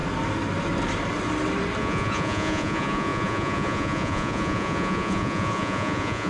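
Caterpillar IT28 wheel loader's diesel engine running steadily as the machine drives through snow, heard from inside the cab. A steady whine sits over the engine rumble and rises and falls a little in pitch.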